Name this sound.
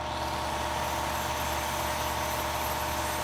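machine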